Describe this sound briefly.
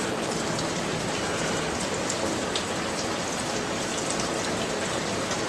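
Heavy rain falling steadily on a concrete rooftop terrace: a dense, even hiss with scattered sharper drop ticks.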